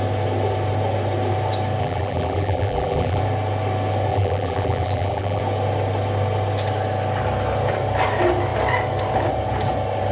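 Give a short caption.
Metal lathe running slowly with a steady motor hum while a machine reamer in the tailstock chuck is fed into the bore of an off-centre block, finishing a 5/8-inch hole.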